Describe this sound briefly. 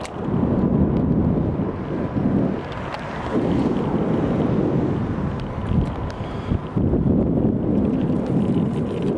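Wind buffeting the microphone of a camera on a moving bicycle.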